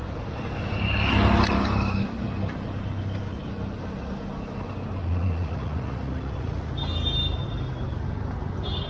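Street traffic: the steady hum of vehicle engines on the road, swelling as a vehicle passes about a second in. Two short high-pitched sounds come near the end.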